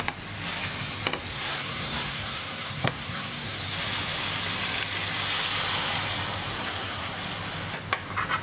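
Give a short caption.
Pork-wrapped vegetable rolls sizzling in oil in a frying pan, with metal tongs clicking against the pan as the rolls are turned.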